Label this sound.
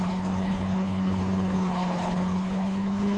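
race car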